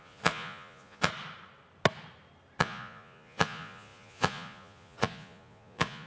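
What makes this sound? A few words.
hammer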